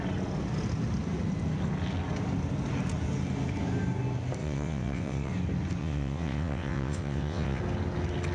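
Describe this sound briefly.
Wind buffeting the camera microphone: a loud, steady low rumble.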